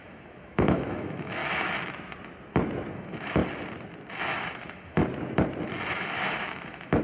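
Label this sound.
fireworks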